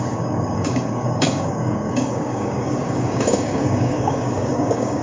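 Metal spoon clinking a few times against a stainless steel pan while stirring long beans and eggplant in coconut milk, over a steady low hum.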